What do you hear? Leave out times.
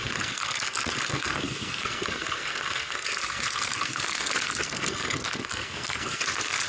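Mountain bike rolling along a loose dirt-and-gravel road: steady tyre and air noise with frequent small clicks and rattles from the bike over the rough surface.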